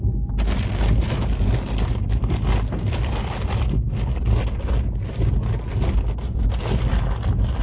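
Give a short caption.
Plastic poly mailer bag being ripped open and crinkled by hand: a dense, continuous run of crackles and rustles over a steady low rumble.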